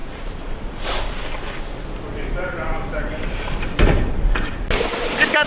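Shelled corn rustling and scraping as a sweep auger is dragged into place through the grain, with faint voices in the background and a single thud about three and a half seconds in.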